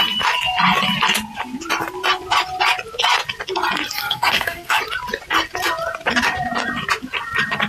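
Metal tongs clicking and scraping against a non-stick griddle pan as sliced onions and egg are stir-fried, many quick irregular taps.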